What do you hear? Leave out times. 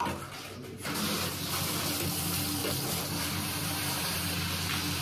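Handheld shower head spraying water onto hair over a bathtub as hair dye is rinsed out.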